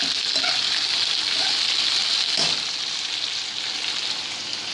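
Sliced onions sizzling in hot oil in a nonstick wok, stirred with a slotted spoon that clicks and scrapes against the pan. A sharp knock comes a little under two and a half seconds in, after which the sizzle is somewhat quieter.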